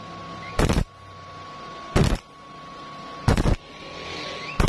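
Stick-welding arc on thin steel square tube struck in short bursts: four brief sizzles about a second and a third apart, each lasting about a quarter second, with a faint hiss between. The on-off pulsing is a spot-welding technique that keeps the arc from burning through thin metal.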